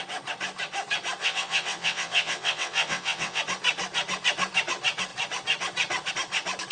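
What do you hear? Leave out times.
Fine-toothed hand saw, guided by a wooden block, cutting into a softwood beam with fast, even rasping strokes.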